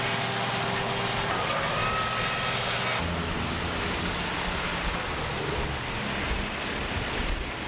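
Fire trucks' engines running with a steady low hum. The sound changes abruptly about three seconds in and drops sharply just before the end.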